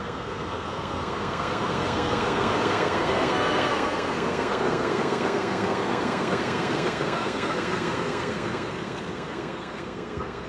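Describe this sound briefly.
DB class 225 diesel-hydraulic locomotive hauling four loaded ballast hopper wagons past: the engine running and the wheels rolling on the rails.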